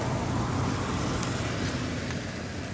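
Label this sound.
rocket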